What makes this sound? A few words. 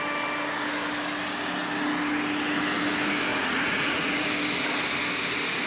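wood shaper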